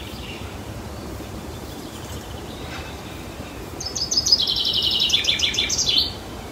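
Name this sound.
bird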